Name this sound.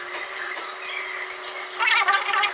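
running tap water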